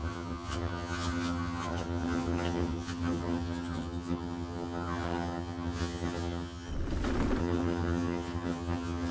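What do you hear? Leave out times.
Mountain bike riding over a rough stony single-track trail: continuous tyre and trail noise with a low rumble and many small clicks and knocks from loose stones.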